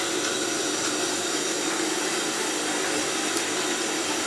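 Electric clutch motor of a Typical industrial sewing machine running with a steady hum, the machine switched on but not stitching.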